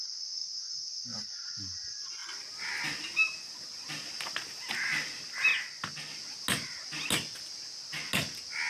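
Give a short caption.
Sharp knocks of a curved billhook blade chopping and trimming a thin wooden stick against a wooden stump.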